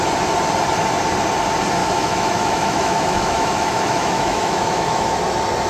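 Hybrid inverter under a heavy load of about 117 A from a 24 V LiFePO4 battery, feeding a 3 kW kettle: a steady fan whir with a constant high whine running through it.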